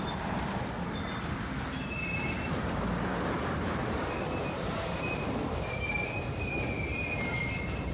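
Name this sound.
freight train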